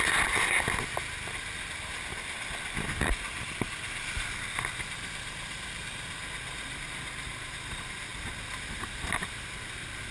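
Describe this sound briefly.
Steady wind and traffic noise heard from a motorbike taxi moving through city streets.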